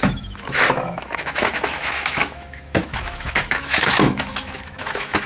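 Packaging of a RAM kit being opened by hand: a cardboard box and a clear plastic tray crinkling, rustling and clicking in a run of short, irregular sounds.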